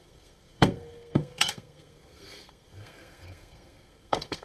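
Small hard knocks and clicks of plastic parts handled in a cardboard box with a pulp-fibre tray: one sharp knock about half a second in, two more soon after, and a quick cluster near the end, with faint rustling between.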